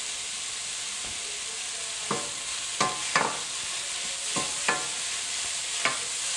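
Spinach, onions and garlic sizzling in a little fat in a nonstick frying pan. From about two and a half seconds in, a wooden spoon stirs the wilting spinach, making a string of short scraping strokes against the pan over the steady sizzle.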